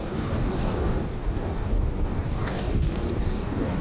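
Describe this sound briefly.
Strong wind buffeting the microphone over surf washing against shoreline rocks.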